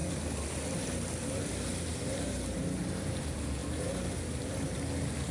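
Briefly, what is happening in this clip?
Vehicle driving through a flooded street: a steady engine rumble mixed with floodwater churning and splashing along the vehicle's side.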